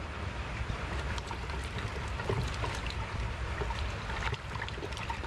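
Small catfish splashing and flapping in a bucket of water as they are shaken out of a wire-and-mesh spring fish trap, with many quick splashes and clicks from the trap frame, over a steady hiss of rain.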